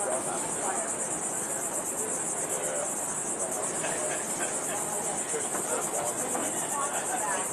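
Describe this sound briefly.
Steady, high-pitched chorus of insects, unbroken throughout, with faint voices of people talking in the background.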